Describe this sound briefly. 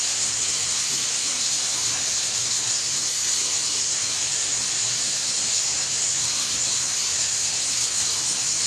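A steady, high-pitched drone of insects, holding at one level.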